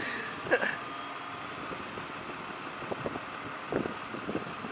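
A mobile crane's engine runs steadily while it hoists an overturned tractor on slings. There are brief voice sounds in the first second.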